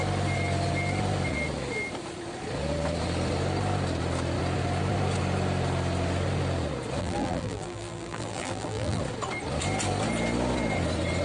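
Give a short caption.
Forklift engine revving up and down, again and again, as the machine lifts, clamps and moves paper rolls.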